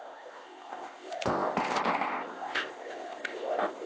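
Hammer striking a set of three brogue punches clipped together, driving them through shoe leather: a few sharp metallic taps, three close together near the middle, then two lighter ones.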